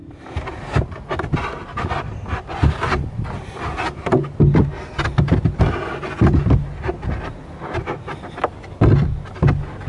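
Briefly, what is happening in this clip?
Camera or phone microphone handling noise: irregular rubbing, scraping and knocking as the device is moved about against the car's interior trim.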